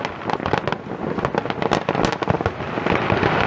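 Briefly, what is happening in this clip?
Fireworks display.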